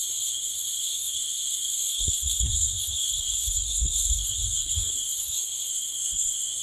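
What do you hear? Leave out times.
Insect chorus.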